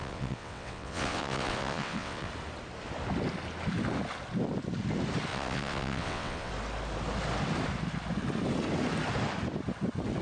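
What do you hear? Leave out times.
Small waves breaking and washing up a sandy shore.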